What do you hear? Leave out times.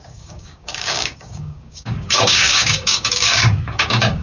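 A spanner turning nuts onto the bolts of a stove-flue roof collar.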